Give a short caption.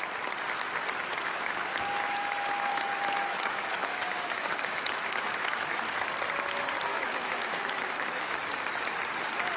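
Large audience applauding steadily, dense clapping with a few cheering calls over it.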